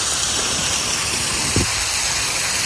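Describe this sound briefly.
Steady outdoor background noise, mostly a low rumble of wind on the microphone.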